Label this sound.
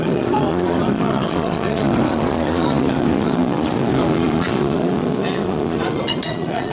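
motorcycle engine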